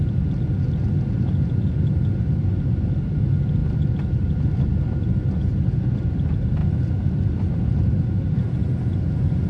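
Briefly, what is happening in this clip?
Jet airliner cabin noise during the climb after takeoff: a steady, loud, low rumble of engines and airflow heard through the fuselage, with a faint steady whine above it.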